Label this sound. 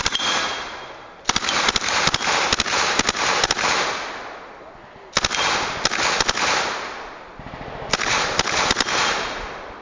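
submachine gun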